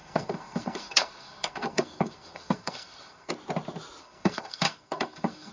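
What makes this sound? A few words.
hand tool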